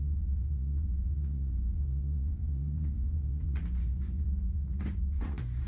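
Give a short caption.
Fishing boat's engine running, a loud steady low drone with a slow, even throb, heard from inside the boat's cabin.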